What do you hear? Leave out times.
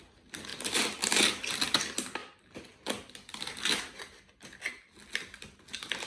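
Thin plastic bottles being handled and pressed together: irregular crinkling, crackling and clicking of plastic, with occasional knocks on the table.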